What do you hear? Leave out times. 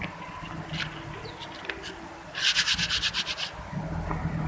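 Cucumber leaves being rubbed and crumpled between the hands before cooking.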